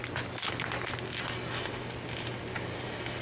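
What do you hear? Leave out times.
Vinyl paint stencil being peeled off a spray-painted wooden cabinet by hand, the film crinkling and tearing away in short, irregular crackles.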